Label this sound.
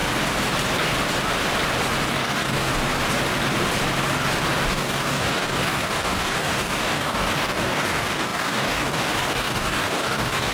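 rain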